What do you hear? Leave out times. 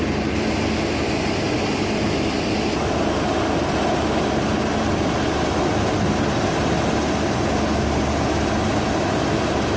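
Mobile stone crushing and screening plant running: a steady, loud machinery noise with a low diesel-engine hum and a constant mid tone.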